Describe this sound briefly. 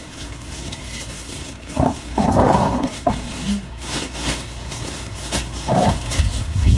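Irregular rustling and crinkling close to the microphone, broken by scattered knocks and clicks and a few louder thumps: handling noise from someone moving about right by the phone.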